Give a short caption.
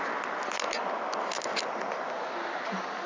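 Handling noise from a phone camera being swung and steadied: irregular sharp clicks and taps over a steady background noise that slowly fades away.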